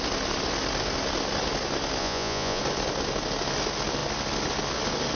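Honda CB 250F Twister's single-cylinder engine running steadily at high revs at about 120 km/h, under heavy wind rush on the microphone.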